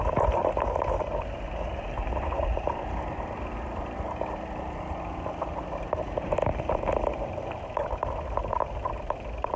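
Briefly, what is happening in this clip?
Wind buffeting and road rumble while riding along a road, with frequent sharp rattles and clicks from the ride over the road surface.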